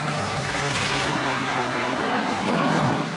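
Pickup plow truck's engine idling steadily under a broad rush of noise, with a person's sigh at the start. A short sound with a bending pitch comes about two and a half seconds in.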